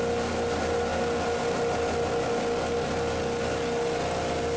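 A houseboat's engines running steadily under way, a constant drone with the wake churning and rushing behind the stern.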